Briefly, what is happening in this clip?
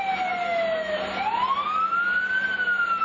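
Emergency vehicle siren wailing.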